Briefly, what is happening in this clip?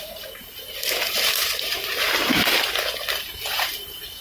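Footsteps and rustling as people push through forest undergrowth and leaf litter.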